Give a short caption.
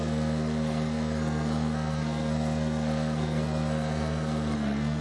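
Ferrari hypercar engine running at a steady high idle, dipping briefly in pitch a few times.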